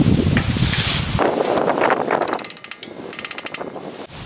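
Hand ratchet wrench clicking in two short runs of rapid, even clicks a little past the middle, after about a second and a half of low rumbling and clatter.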